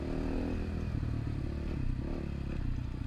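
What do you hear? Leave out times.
Dirt bike engine running under load on a rocky trail, its revs rising and falling with the throttle.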